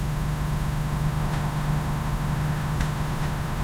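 A steady low electrical hum, with a few faint clicks about one and a half seconds apart.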